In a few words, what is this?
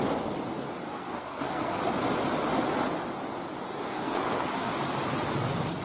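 ocean waves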